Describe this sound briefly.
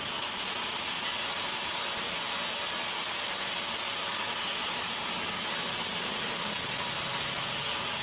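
Small belt-driven table saw running steadily while a wooden cabinet door is pushed across the blade, sawing along its edge.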